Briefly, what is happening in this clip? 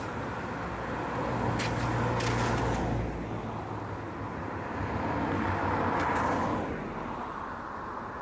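Cars passing on a wet road, their tyres hissing on the wet asphalt.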